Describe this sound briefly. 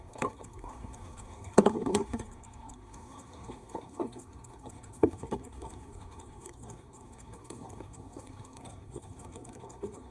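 Scattered clicks and knocks as a black plastic knob and shroud are handled and fitted on a rotary MAINS/OFF/GEN changeover switch.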